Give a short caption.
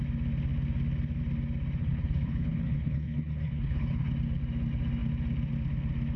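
A vehicle engine idles steadily.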